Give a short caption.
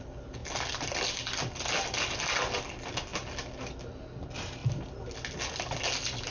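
Trading cards and their plastic pack wrappers being handled: irregular crinkling, rustling and light clicking as packs are torn open and cards are flicked through, with a couple of soft knocks on the table.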